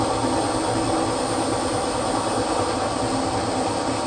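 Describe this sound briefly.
Milling machine running, its spindle turning an end mill that is cutting a scallop into a round metal workpiece: a steady machine sound with several held tones at an unchanging level.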